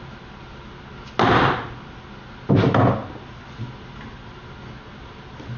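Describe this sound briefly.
Shop sounds of clamping a hickory panel glue-up: boards and bar clamps handled with scattered clicks and knocks.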